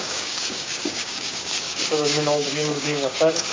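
A scratchy rubbing noise for about two seconds, then a brief indistinct voice murmuring over it in the second half.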